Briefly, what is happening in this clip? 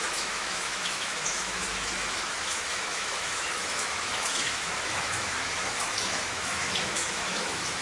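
Light, steady rain falling, with many individual drops ticking on nearby surfaces.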